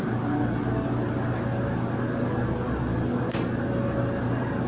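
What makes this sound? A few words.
clothespin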